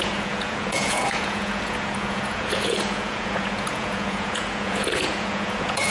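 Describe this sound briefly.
Metal spoon clinking and scraping against a stainless steel bowl of noodle soup.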